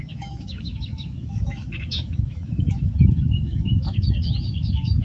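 Many small birds chirping and twittering in quick, high notes, over a steady low rumble.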